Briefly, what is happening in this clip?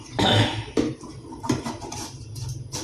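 Hands opening and handling a small cardboard carton of processed cheese on a wooden chopping board: rustling card and light scrapes.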